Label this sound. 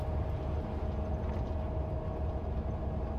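bus engine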